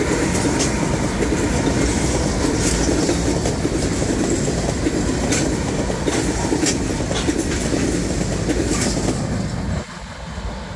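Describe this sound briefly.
A consist of several diesel locomotives running light approaches and passes close by with a growing engine rumble.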